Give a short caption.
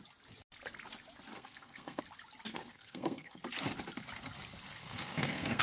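Water splashing and dripping in irregular small bursts.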